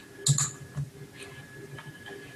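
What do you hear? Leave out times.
Computer mouse clicks.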